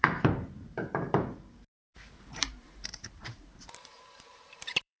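MDF boards being set down on a table, knocking five times in quick succession, followed by a few lighter clicks and taps as the boards and a ruler are handled.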